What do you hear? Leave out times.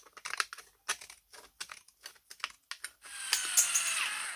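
Small steel parts handled and clinking against a metal plate on a workbench.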